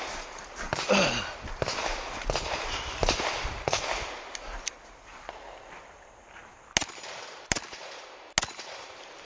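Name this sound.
pistol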